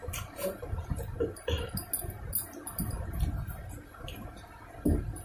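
Eating by hand from a steel plate: fingers mixing and scooping rice against the metal, with scattered small clicks and mouth smacks of chewing. One louder knock comes about four and a half seconds in.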